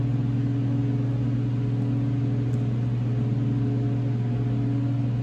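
Steady low hum of a machine or electrical device running constantly, with a fainter higher tone above it and no change in pitch or level.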